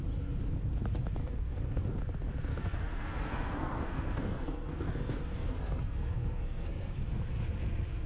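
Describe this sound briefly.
Strong headwind rumbling on the microphone of a moving bicycle, a steady low buffeting mixed with road noise.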